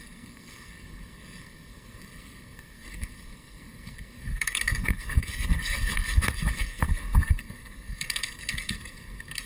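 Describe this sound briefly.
Footsteps crunching and rustling through dry fallen leaves and loose boards.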